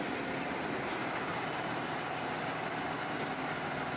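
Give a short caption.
Richpeace six-head automatic bridge-type sewing machine running steadily, its heads stitching together in a dense, even mechanical noise.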